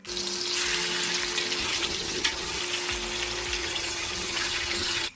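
Pork chops sizzling in hot vegetable oil in a cast iron skillet as they sear. The sizzle starts and stops abruptly.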